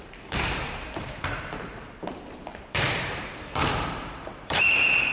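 Futnet ball being kicked and bouncing on a wooden sports-hall floor in a rally: four sharp smacks, one about half a second in and three about a second apart near the end, each echoing through the hall. A brief high squeak sounds with the last smack.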